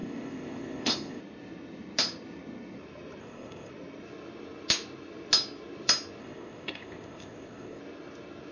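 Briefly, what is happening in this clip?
Hand hammer striking a chisel held on a red-hot mild-steel bar on the anvil, cutting chiseled decoration.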